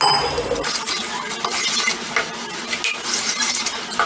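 Steel spoon stirring thick wet wheat rava batter in a stainless steel bowl, scraping the bowl with several sharp clinks of metal on metal, the loudest just after the start.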